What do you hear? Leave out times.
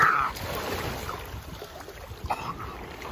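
Small ocean waves washing and breaking in shallow surf, with wind buffeting the microphone.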